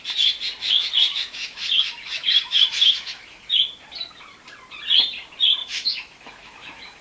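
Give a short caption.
Pet budgerigars chattering: bouts of rapid, short chirps and warbles with short pauses between them.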